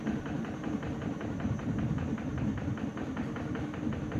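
Long-tail boat's engine running steadily, an even rapid clatter over a low drone.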